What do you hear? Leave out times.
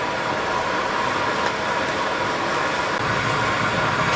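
Food frying and bubbling in a wok over a roaring gas burner, with scattered sharp clanks of a metal spatula against the wok.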